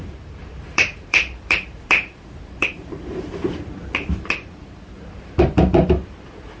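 Sharp dry clicks, five spaced out over about two seconds and then a few more close together. Near the end come quicker knocks and taps of a hand on a plastic cat flap.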